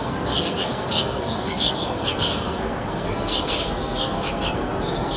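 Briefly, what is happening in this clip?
House sparrows chirping.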